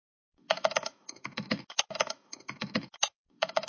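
Typing on a computer keyboard: quick runs of keystroke clicks with short pauses between them, starting just under a second in.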